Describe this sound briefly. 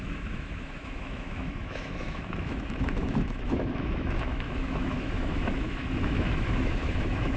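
Wind rushing over the microphone and tyres rumbling on a dirt road during a fast gravel-bike descent.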